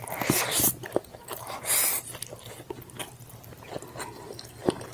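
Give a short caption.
Close-miked wet chewing and mouth smacking from handfuls of sauced spaghetti and rice eaten by hand, in many short irregular bursts.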